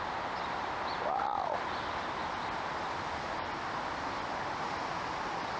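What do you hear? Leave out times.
Steady rushing background noise outdoors.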